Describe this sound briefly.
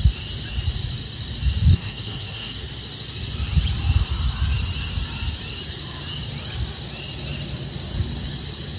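Insects chirring in a steady high-pitched drone, with a fainter run of quick repeated chirps beneath it, over irregular low rumbling gusts of wind on the microphone.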